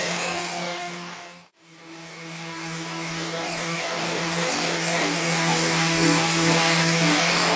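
Makita 18V cordless random orbital sander running steadily against the wood with a constant hum and a hiss of sanding. It fades out briefly about one and a half seconds in and comes back, and near the end the hum falls in pitch as the motor is switched off and winds down.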